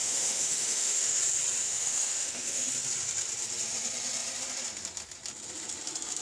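Small motors in N gauge motorised diecast model trams whining at a high pitch as the trams run fast around the track, with faint rattling of the wheels on the rails.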